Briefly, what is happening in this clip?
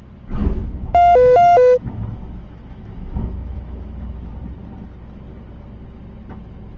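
Rotax 914 engine of a Bristell light-sport aircraft running at low power through landing and rollout, heard in the cockpit as a steady low rumble.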